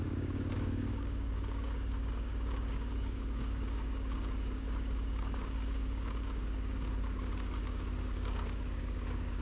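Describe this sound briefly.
KTM 1290 Super Adventure R's V-twin engine running at low revs while riding a gravel track.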